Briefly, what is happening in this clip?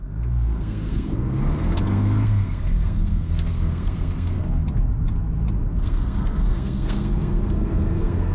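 Mitsubishi ASX II's 1.3-litre four-cylinder petrol engine heard from inside the cabin, pulling away from a standstill.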